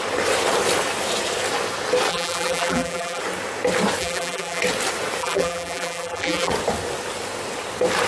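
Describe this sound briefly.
Wooden spoon stirring a pork, carrot and onion stir fry in a large aluminium pot: a soft scraping hiss.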